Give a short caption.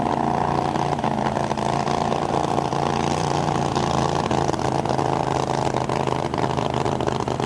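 Top alcohol funny car's supercharged, alcohol-burning V8 running at a steady idle, its pitch dipping briefly and coming back up a few times.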